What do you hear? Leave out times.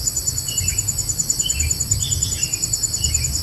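Steady, shrill insect chorus with a continuous high whine.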